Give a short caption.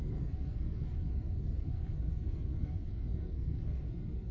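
Boeing 777-300ER's GE90-115B engines at takeoff thrust, heard from inside the cabin: a loud, steady, deep rumble through the takeoff roll and liftoff.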